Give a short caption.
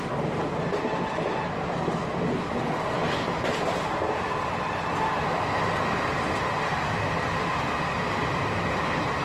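ICF passenger coach running fast, its wheels clattering over the rails with a steady rush of wind.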